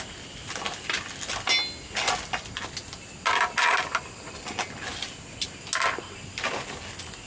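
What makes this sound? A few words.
knocking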